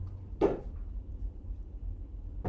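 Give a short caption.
Eating sounds: a foil-wrapped chicken salami roll handled and bitten.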